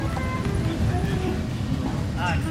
Voices and Entertainers in Central Park, New York, USA - Voices and Street Entertainers
Out of Loebs Boathouse Cafe then a brisk walk through street entertainers while catching glimpses of conversations. Mix Pre 3 + 2 Beyer lavaliers.